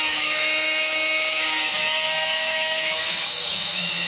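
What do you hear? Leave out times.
CNC gantry router's spindle cutting a pocket into an aluminium plate.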